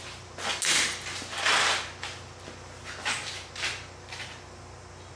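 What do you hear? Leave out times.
A pantograph's long steel rod being handled and slid by hand: a run of short scrapes and rubs.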